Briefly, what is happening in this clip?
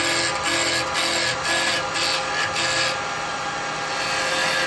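Wood lathe running with a steady motor hum while a carbide turning tool cuts a small bowl blank in several passes, with a rasping hiss during each cut.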